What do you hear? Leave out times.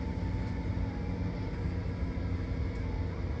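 Rear-engined Mercedes-Benz OH intercity bus on the move.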